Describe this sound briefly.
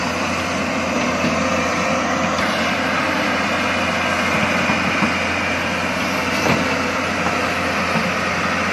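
Hyundai 220LC crawler excavator's diesel engine running steadily while it digs, with a few short knocks.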